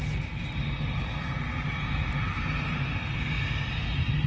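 Jet aircraft turbine running steadily: a high whine over a low rumble.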